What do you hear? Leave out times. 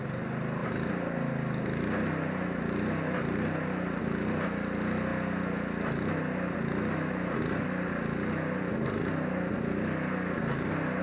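Gas pressure washer's small engine running steadily after being started.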